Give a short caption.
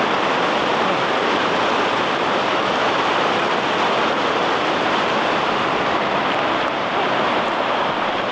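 Rushing whitewater of a rocky mountain river, the South Fork Snoqualmie, pouring over and around boulders.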